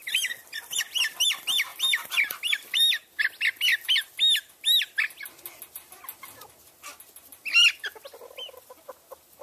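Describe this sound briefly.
Poultry clucking and calling as the birds leave the coops, mostly soft scattered clucks.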